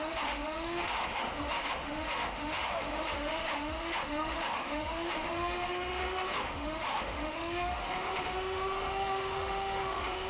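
Commercial blender motor running on a thick frozen acai mix while a tamper is pushed into the jar. The motor's pitch dips and climbs back about two or three times a second, with a sharp knock at each dip, as the load on the blades comes and goes. About seven and a half seconds in it settles to a steady whine as the mix runs smoothly.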